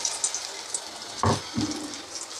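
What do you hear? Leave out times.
Besan-battered fish dropped into hot oil in a steel kadai.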